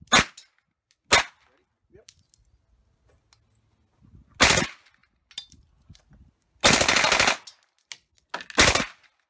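Submachine gun firing on full auto: two single shots about a second apart, then a short burst, a longer rapid burst of under a second about six and a half seconds in, and two more short bursts near the end.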